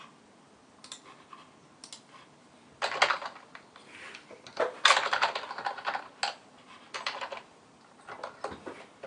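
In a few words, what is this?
computer keyboard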